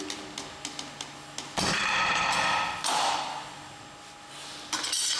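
Iron weight plates on a Rolling Thunder grip-handle loading pin come down onto the plate stack about one and a half seconds in: a loud metallic clang that rings for over a second, with a second knock soon after. Light ticks of metal come before it, and a quick clinking of plates being handled comes near the end.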